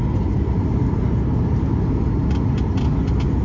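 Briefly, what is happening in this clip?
Cabin noise of a Boeing 737 MAX 8 on short final, heard from a window seat over the wing: a loud, steady roar of its CFM LEAP-1B engines and the airflow.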